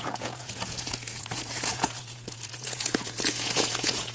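Clear plastic shrink wrap being torn and crumpled in gloved hands, a dense run of crinkles and crackles. A steady low hum sits underneath.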